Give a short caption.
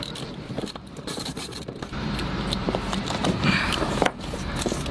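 Socket ratchet clicking as seat-mounting bolts are undone from a van floor.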